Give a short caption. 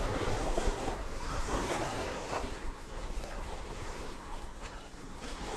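Wind buffeting the camera microphone with a steady low rumble, over small waves washing onto the beach.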